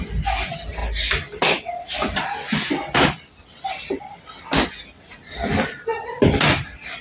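Sharp slaps and snaps from a martial artist's strikes and kicks in a solo form, four loud ones at irregular intervals, with softer rustling and footfalls between.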